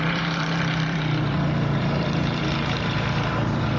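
Lobster boat's diesel engine running with a steady low drone; its note changes about a second in.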